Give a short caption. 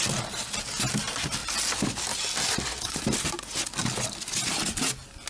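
Cardboard box and packaging being handled as a toy R/C car is taken out.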